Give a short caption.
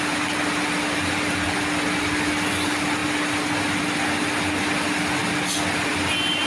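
Steady hum and hiss of an electric fan running, with one low steady tone under it. A few faint clicks of a metal fork on a plate.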